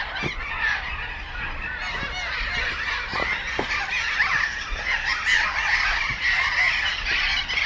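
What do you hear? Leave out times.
A flock of birds calling continuously, a dense chorus of goose-like honks and calls, with low rumbling coming and going underneath at times.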